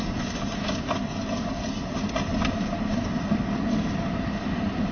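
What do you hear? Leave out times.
Young peregrine falcons flapping their wings and scrabbling on the nest-box gravel: scattered scuffs and clicks over a steady low hum.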